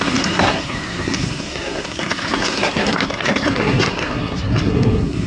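Wind buffeting a helmet-mounted action-camera microphone while riding a mountain bike down a dirt trail. Irregular clicks and rattles come from the tyres and bike over the rough ground.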